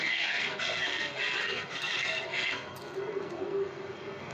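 A spatula stirring and scraping through thick tamarind pulp in a pan, with strokes about twice a second that die away a little past halfway.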